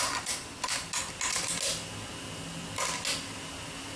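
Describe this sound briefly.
Bare Panasonic RX-ES25 cassette deck mechanism clicking and snapping in quick, irregular clusters as its solenoid and plastic levers shift the programming wheel between modes.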